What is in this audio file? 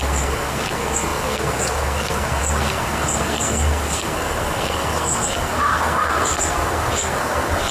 Soundscapes > Nature
Cedar waxwing near a cemetery
Cedar waxwings in trees and bushes nearby a cemetery. Tascam DR-60 LOM Uši Pro (pair)